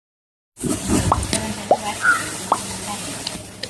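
Three faint, short rising plops like water drops, a little under a second apart, with a few sharp clicks in between.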